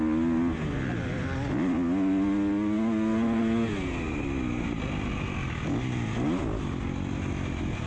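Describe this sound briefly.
Husqvarna FC250 motocross bike's 250 cc four-stroke single-cylinder engine under hard riding, its pitch climbing on the throttle and dropping back again and again as the rider accelerates and shifts through the gears.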